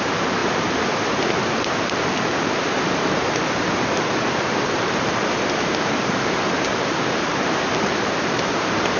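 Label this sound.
creek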